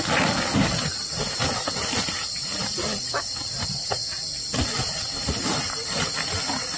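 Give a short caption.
Steady high-pitched chorus of insects, with irregular knocks and clattering rustles of dried corn cobs being handled and bagged.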